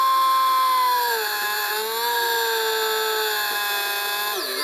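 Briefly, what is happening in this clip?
Motorcycle engine running under way, its note rising and falling in pitch as the bike speeds up and slows.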